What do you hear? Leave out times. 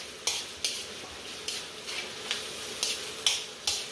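Chicken liver, garlic and onion sizzling in a wok, with a steady hiss, while a metal slotted spatula scrapes and clinks against the pan in frequent, irregular strokes.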